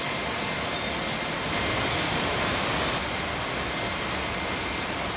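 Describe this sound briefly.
Steady, loud machinery noise of a bottling plant.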